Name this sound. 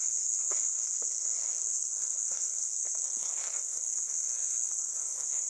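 insect chorus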